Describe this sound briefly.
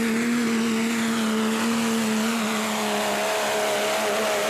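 2003 Dodge pickup's turbocharged Cummins diesel at full throttle, pulling a weight-transfer sled.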